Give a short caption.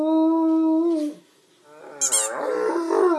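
Great Dane howling: four long, steady howls with short breaks between them. Each howl starts with a few high squeaks from a squeaky dog toy.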